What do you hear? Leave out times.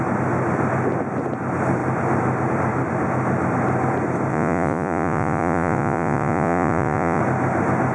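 Steady drone of a car ferry's engines under way, with a constant low hum and a thin steady whine above it, mixed with wind on the microphone.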